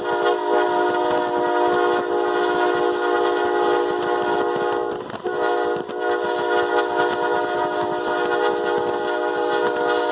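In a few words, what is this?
train horn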